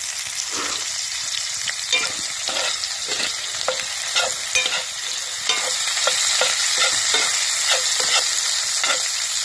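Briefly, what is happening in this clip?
Diced onions sizzling in meat drippings in a cast-iron skillet, with a steady hiss.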